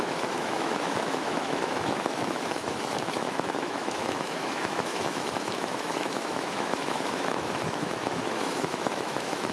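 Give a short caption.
Steady rain falling on leaves in a forest canopy, a continuous patter of many drops.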